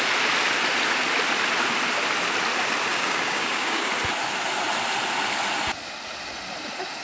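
Spring-fed brook rushing and splashing over stones in a steady rush; about five and a half seconds in it drops suddenly to a quieter, more distant water sound.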